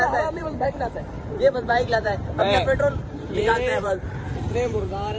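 Several young men talking over one another, with a steady low rumble of street traffic underneath.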